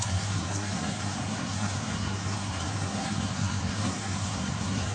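Coconut-milk adobo sauce simmering and bubbling in a stainless steel pot, with a few light ticks and pops, over a steady low hum.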